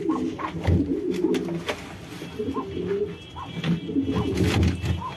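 Domestic pigeons cooing, with two sharp knocks, the louder one about five seconds in.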